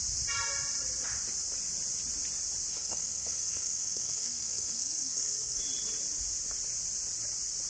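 Steady, loud, high-pitched chorus of insects in the surrounding deodar forest. A short pitched call cuts in about half a second in, and a fainter one near the end.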